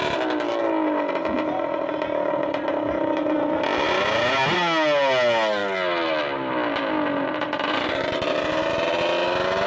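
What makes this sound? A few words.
motorcycle engine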